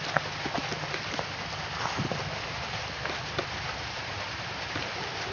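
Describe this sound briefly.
Close-miked eating sounds: fingers mixing rice and pork curry on a plate, with many small wet clicks and smacks, over a steady hiss.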